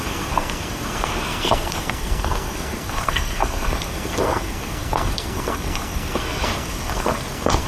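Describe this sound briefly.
Footsteps of a hiker walking on a forest dirt trail, crunching leaf litter and twigs underfoot in an irregular run of crackles.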